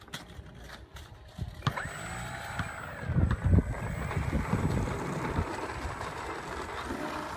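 Radio-controlled aerobatic model airplane's motor and propeller coming up to power about one and a half seconds in and running loud and steady with a thin high whine, as the plane starts its takeoff roll. A few light clicks come before it.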